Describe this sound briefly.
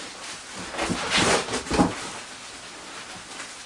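Rustling and scraping of drill press packaging being handled while the motor head is unpacked, with a few knocks.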